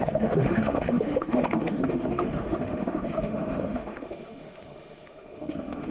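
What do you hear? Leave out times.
Scuba diver breathing through a regulator underwater.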